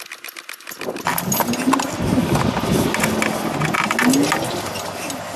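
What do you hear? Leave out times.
Hand fluid pump being worked to push gear oil through a hose into a car gearbox's fill hole.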